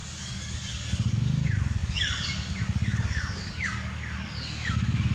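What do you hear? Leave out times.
Birds calling in forest: many short, high, whistled calls that sweep downward, repeated over and over. A low rumble sits underneath.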